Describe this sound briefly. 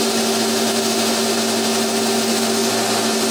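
Miyano BNA42MSY twin-spindle CNC lathe running while it turns parts: a steady machine whine.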